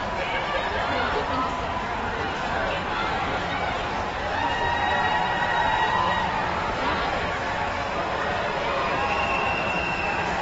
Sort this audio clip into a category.
Soundscapes > Urban